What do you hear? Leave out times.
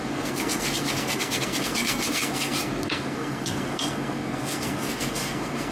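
Paintbrush scrubbing oil paint onto a stretched canvas in quick repeated strokes, a dry rubbing scratch of bristles on the canvas.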